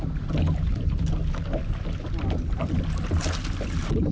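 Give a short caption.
Low, uneven rumble of a fishing boat on the water, with wind on the microphone and a few light clicks.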